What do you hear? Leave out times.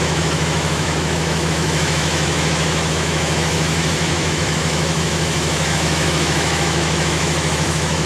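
Sawmill machinery running steadily: a constant low engine hum under an even rushing noise, with no change in pace.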